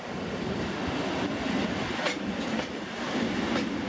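EP07 electric locomotive and its passenger coaches rolling past, with a steady rumble and a few sharp clacks as the wheels cross rail joints.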